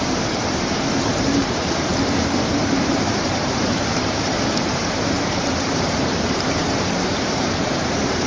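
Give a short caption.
Rushing water of a shallow, rocky mountain river: a steady, even rush of water flowing over boulders.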